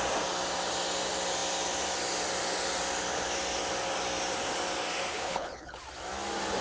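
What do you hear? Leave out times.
Rock & Rocker 3000 PSI electric pressure washer running, a steady motor tone under the hiss of the water jet on concrete.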